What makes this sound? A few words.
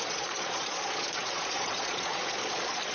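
stream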